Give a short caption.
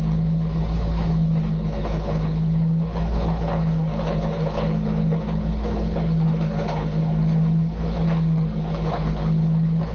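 Heavy earthmoving machine's engine running steadily at a constant speed, a strong low hum that holds throughout.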